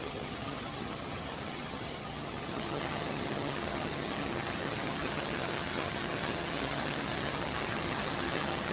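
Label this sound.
waterfall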